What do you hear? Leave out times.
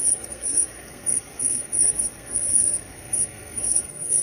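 Northern cardinal nestlings begging.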